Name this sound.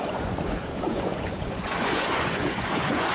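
water splashing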